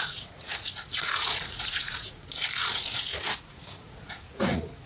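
Minced-meat filling with tomato paste being mixed by hand in an enamel basin: uneven wet strokes of the mass being worked, then a sharp knock about three and a half seconds in and a duller knock near the end as a spoon meets the basin.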